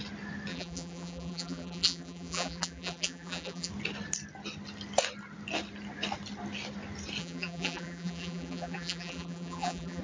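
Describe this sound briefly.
Fingers mixing and squishing rice and fried hilsa fish on a steel plate, making many short, wet, irregular clicks, with mouth sounds of eating between them. A steady low hum runs underneath.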